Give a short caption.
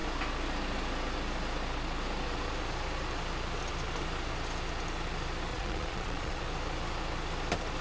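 Tractor diesel engine running steadily.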